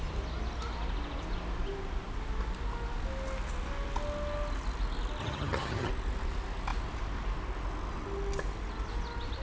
Brno, Lužánky - park ambience
08:23 Brno, Lužánky
(remote microphone: AOM5024/ IQAudio/ RasPi2)
Jihomoravský kraj, Jihovýchod, Česko, 16 June 2021